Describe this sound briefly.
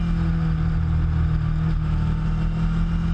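Motorcycle engine heard from the bike itself while riding, its pitch rising and falling with the throttle through the bends, over a steady rush of wind.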